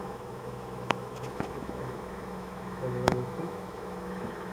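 A few sharp clicks and taps as a computer cable's white connector is handled, the loudest right at the start and about three seconds in, over a steady low electrical hum.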